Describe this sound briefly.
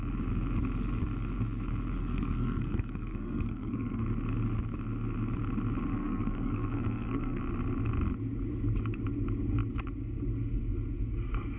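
Steady running drone and road noise of a small low-riding vehicle travelling along asphalt.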